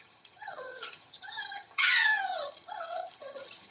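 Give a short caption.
Five-week-old Entlebucher Mountain Dog puppy whining and yelping: several short cries falling in pitch.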